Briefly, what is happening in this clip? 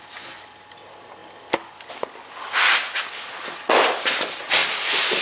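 A small dog scrambling through a fabric play tunnel.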